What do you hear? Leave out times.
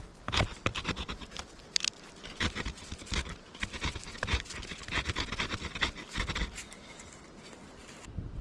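A grass tree flower stalk being scraped by hand to strip off its outer fibres, in quick irregular scraping strokes with sharp scratchy strikes.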